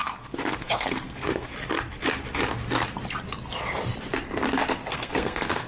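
Wet mouth sounds of jelly being sucked up a straw and chewed: a dense, irregular run of squelches and small clicks.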